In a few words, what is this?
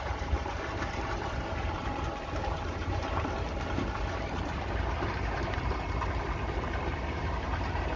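machine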